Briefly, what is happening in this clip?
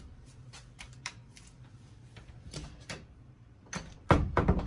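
Footsteps and small knocks of someone walking.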